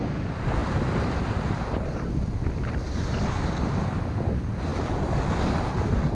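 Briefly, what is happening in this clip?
Wind rushing and buffeting on a GoPro action camera's microphone during a ski run, with skis hissing and scraping over the packed snow.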